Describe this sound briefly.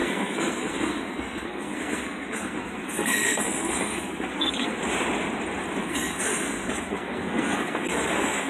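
Freight train of boxcars rolling past, a steady rumble and rattle of steel wheels on the rails, with a couple of brief, faint wheel squeals.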